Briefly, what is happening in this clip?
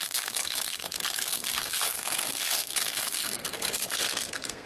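Foil wrapper of a trading-card pack crinkling as it is handled and opened.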